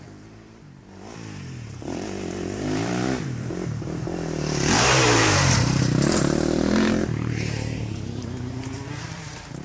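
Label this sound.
dirt bike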